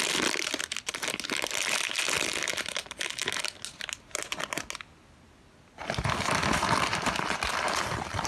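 Clear plastic packaging bag crinkling as a foam squishy toy is squeezed and handled inside it. The crinkling cuts to dead silence for about a second around the middle, then starts again.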